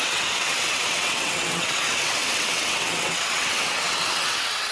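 Angle grinder with a flap disc grinding a steel lawn mower blade held in a vise, a steady harsh grinding rasp, knocking the burr off the blade's edge after sharpening. Near the end the grinding eases off and the motor's pitch falls as it winds down.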